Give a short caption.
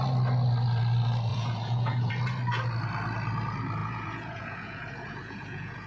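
Ursus tractor's diesel engine running steadily as it pulls a trailer past.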